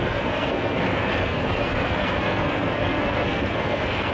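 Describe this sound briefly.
Running noise of an express passenger train at speed, heard from aboard: wheels rolling and clattering over the rail joints, with rushing air.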